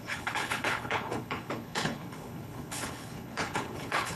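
Light plastic clicks and knocks as hands handle the lid, document feeder and housing of a Canon Pixma TR8620 inkjet printer and bring its power cord to the back; a string of separate taps, the sharpest a little after four seconds in.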